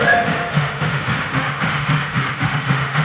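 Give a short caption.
South African NGG16 Beyer-Garratt articulated steam locomotive struggling up a steep 1 in 30 grade on wet rails, its exhaust beating rapidly and steadily.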